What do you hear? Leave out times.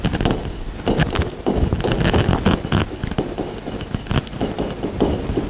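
Pen stylus scratching and tapping on an interactive touchscreen board while writing, in short, irregular strokes.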